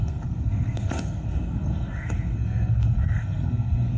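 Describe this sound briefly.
Cricket ball impacts in net practice: about ten sharp cracks, spread irregularly, of leather ball on bat and on the concrete pitch. Crows cawing in the background.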